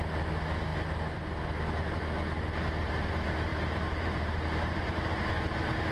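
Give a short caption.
Cessna 172's four-cylinder Lycoming engine and propeller heard inside the cabin: a steady drone with airflow noise.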